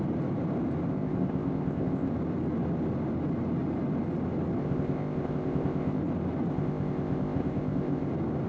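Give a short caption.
Steady cabin noise of a jet airliner in cruise flight, the even rush of engines and airflow heard from a window seat over the wing.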